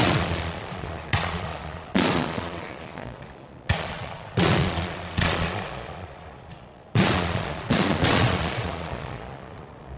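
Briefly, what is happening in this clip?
Aerial firework shells bursting.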